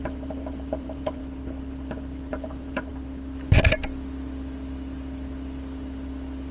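Steady low hum of reef-aquarium equipment, with scattered faint ticks and, about three and a half seconds in, a quick cluster of loud sharp knocks.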